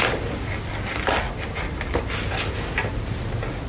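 Scissors snipping through black construction paper: a few short, faint cuts about a second apart, the first the loudest.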